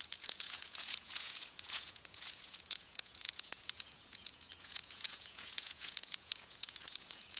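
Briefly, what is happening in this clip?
A pile of dry twigs and brushwood burning, crackling with sharp snaps.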